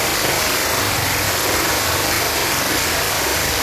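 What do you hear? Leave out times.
Fountain water falling and splashing steadily into a shallow tiled pool.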